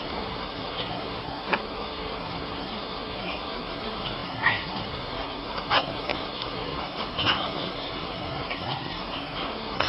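Young poultry peeping: faint, short, high peeps and chirps, scattered and irregular, with a few soft clicks among them.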